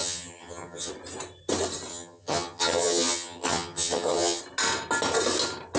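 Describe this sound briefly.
Steel ladle scraping and knocking against the sides and bottom of an aluminium pot in repeated, irregular strokes as a thick onion-coconut masala paste is stirred and sautéed with a splash of water.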